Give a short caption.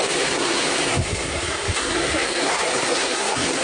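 Small waves washing in and lapping around a rock at the water's edge, a steady rush of shallow surf close to the microphone.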